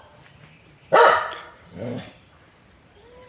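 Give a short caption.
Dog barking in short, sharp single barks.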